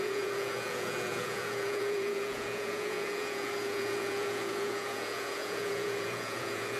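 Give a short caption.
Commercial upright vacuum cleaner running steadily while being pushed back and forth over carpet.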